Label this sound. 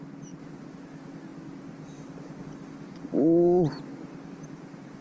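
human voice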